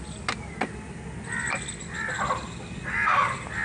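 Crows cawing a few times in the second half, after several sharp taps in the first two seconds, the loudest of them near the middle.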